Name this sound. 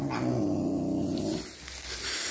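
cat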